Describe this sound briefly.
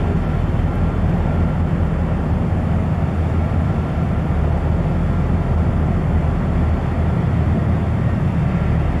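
Steady low engine hum.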